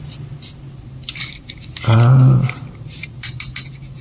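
Fingers handling a small diecast model car with a plastic base, making faint ticks early on and three sharp clicks near the end.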